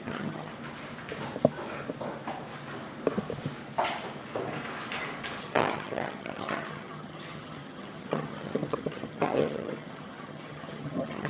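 Classroom handling noise: sheets of paper rustling as worksheets are handed out, with scattered clicks and knocks from desks and chairs.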